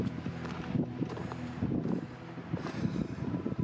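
Footsteps on a rocky limestone trail, with wind buffeting the microphone over a steady low hum.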